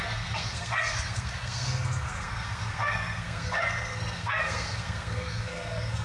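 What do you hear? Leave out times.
Dogs barking on and off without let-up.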